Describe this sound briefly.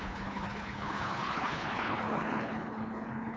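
A sports car driving past with its engine note held steady and edging up in pitch.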